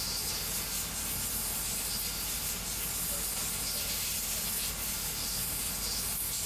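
3D printer running a fast print: a steady hiss of cooling fans with a faint whine from the motors and small swells as the print head changes direction.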